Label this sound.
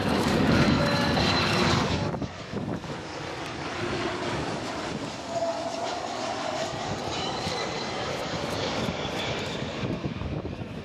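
jet aircraft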